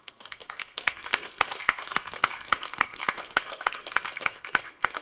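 A small group of spectators clapping, with uneven individual hand claps easy to pick out, greeting the putt that wins the match.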